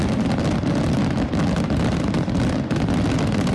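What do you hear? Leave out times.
A massed barrage of voladores, Asturian gunpowder skyrockets, thousands bursting almost at once so that their bangs run together into one loud, continuous rumble with no break.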